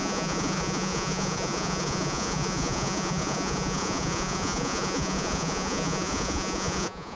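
Steady, loud mechanical drone with a low hum and a strong hiss over it, dropping suddenly to a quieter background drone about six and a half seconds in.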